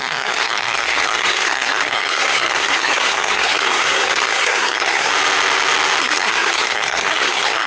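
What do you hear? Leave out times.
Electric motor and propeller of an FPV model plane running at a steady cruise speed, heard from on board as a constant drone under a steady hiss.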